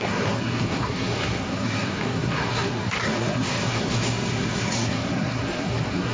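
A person quietly chewing a chicken nugget, with a few faint clicks over a low, steady room hum.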